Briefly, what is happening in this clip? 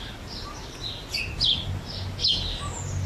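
Small birds chirping.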